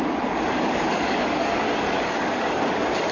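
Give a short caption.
Vintage New York City subway museum train running through the station without stopping. A steady rumble of steel wheels on rail, with clicks over the rail joints and a thin, high wheel squeal at times.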